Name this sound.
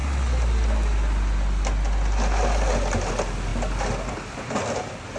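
bulldozer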